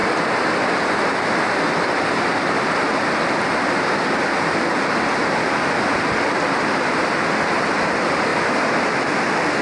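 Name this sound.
river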